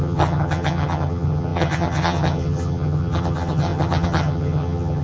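Small paintbrush dabbing and stroking acrylic paint onto a canvas: three short spells of soft, scratchy brush strokes, about a half, two and three and a half seconds in, over a steady low hum.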